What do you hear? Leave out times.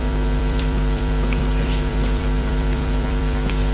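Steady electrical mains hum: a low drone with a stack of even overtones, unchanging throughout.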